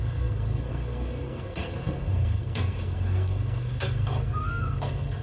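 A stirring utensil knocking against the side of a metal cooking pot while noodles in broth are stirred: four sharp clicks about a second apart, over a steady low hum.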